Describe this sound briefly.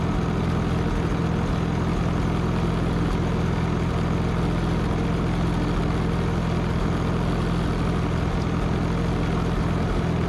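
Allis-Chalmers farm tractor's engine running at a steady, unchanging speed. The owner says this engine is not running the greatest.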